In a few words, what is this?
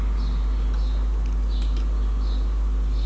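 electrical hum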